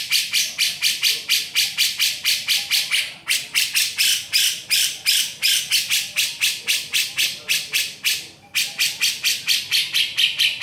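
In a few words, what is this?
bulbul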